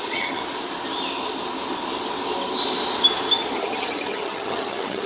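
Songbirds chirping and whistling over the faint, steady hum of an EMD GP9 diesel locomotive approaching, growing a little louder near the end.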